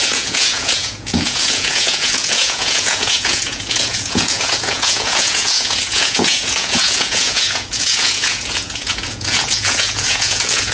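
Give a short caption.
Crushed aluminium drink can stuck on a bare foot, crunching and scraping on wooden floorboards as the foot steps: a steady crackle broken by sharp knocks.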